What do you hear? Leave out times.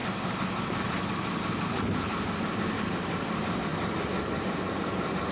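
An engine idling steadily, with a few light knocks over it.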